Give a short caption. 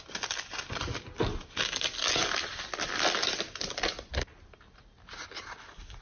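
Close-up handling of slime add-ins: a run of separate crackles, taps and rustles from plastic containers and squeeze bottles, and glitter and sequins being sprinkled onto a tray of slime.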